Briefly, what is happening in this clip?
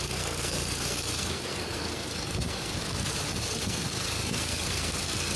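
Engine of a homemade open-frame helicopter running steadily with a low, even hum while its rotor turns slowly.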